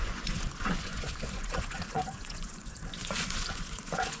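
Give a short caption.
Light crackling and rustling as a wet cloth bag is squeezed and handled over a bowl.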